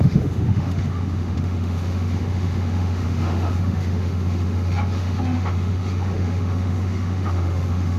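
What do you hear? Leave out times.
JCB 3DX backhoe loader's diesel engine running steadily under load while it digs earth and loads a tractor trolley, with a couple of sharp knocks.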